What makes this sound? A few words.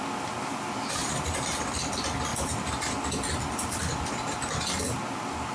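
paper bag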